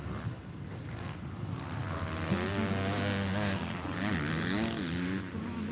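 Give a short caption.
Motocross bike engines revving hard and changing gear as riders pass through the track section, the engine note rising and falling again and again over several passes.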